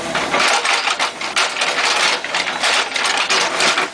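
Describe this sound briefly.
Kubota KX71-3 mini excavator's diesel engine running steadily while its steel bucket digs in a rocky trench.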